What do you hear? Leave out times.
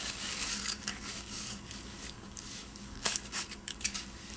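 Fingernails scratching and tracing over shiny gift wrap around a packaged soap. A faint, crinkly scratching with small clicks that comes and goes.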